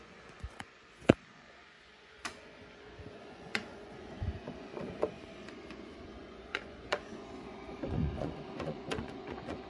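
Scattered sharp clicks and knocks of hands handling a desktop computer and its cables, one loud click a little over half a second in and a few dull thumps near the end, over a faint steady hum.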